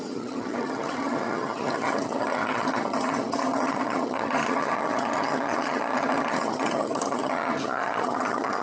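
Sheer organza drawstring bags rustling and crinkling as kittens paw and pounce on them: a dense scratchy rustle full of small clicks that starts about two seconds in. A steady low hum underneath.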